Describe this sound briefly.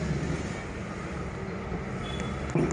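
Cloth wiping a wooden tabletop over a steady low rumble of background noise.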